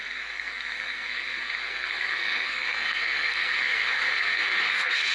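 Steady hiss from an AM car radio's speaker as it receives 2-metre FM through a homebrew converter by slope detection, with no voice on the channel; the noise grows slowly louder. Near the end a voice starts to come through the radio.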